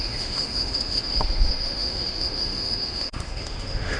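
A faint, steady, high-pitched chirring of insects in the grass, with a faint low rumble underneath.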